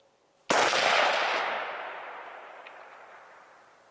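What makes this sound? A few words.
gunshot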